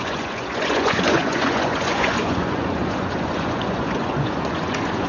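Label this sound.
ocean waves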